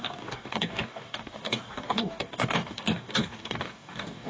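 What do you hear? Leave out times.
Clicks, rustles and knocks of a power cord being handled and plugged into a pickup truck's dashboard 12-volt socket.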